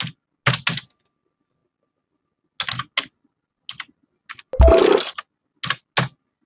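Computer keyboard typing in short, irregular bursts of keystrokes with pauses between, and one louder clack about four and a half seconds in.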